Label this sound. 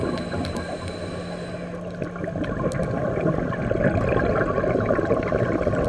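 scuba regulator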